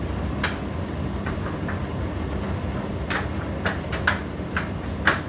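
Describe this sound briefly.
Indesit IDC8T3 condenser tumble dryer running: a steady hum from the motor and turning drum.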